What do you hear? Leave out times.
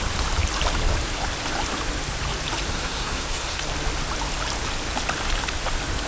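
Kayak paddle strokes in calm river water: the blade dipping, dripping and lapping, with scattered small splashes and clicks.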